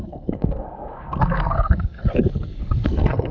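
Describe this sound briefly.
Sea water splashing and sloshing around a waterproof action camera as it dips in and out of the surface beside a swimmer, with muffled underwater gurgling.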